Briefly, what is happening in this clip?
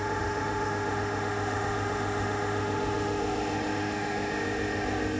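A steady machine hum that holds one even pitch.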